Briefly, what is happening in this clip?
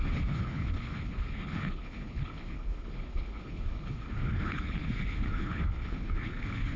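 Skis running over groomed snow: a scraping hiss that swells and fades in stretches, over low rumbling wind noise on the microphone.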